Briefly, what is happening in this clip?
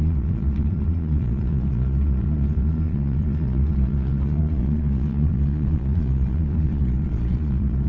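Airbus A330-300 turbofan engines at takeoff thrust, heard from inside the cabin during the takeoff roll: a loud, steady low rumble with a faint whine above it.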